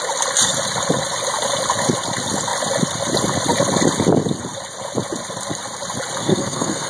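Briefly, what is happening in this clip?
Water from a tiered fountain pouring down its ice-encased tiers into the basin: a steady rush broken by frequent irregular splashes.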